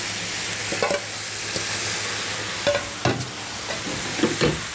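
Chicken strips and vegetables sizzling in a hot frying pan just after teriyaki sauce has been poured over them, a steady hiss with a few sharp knocks from the food being moved in the pan.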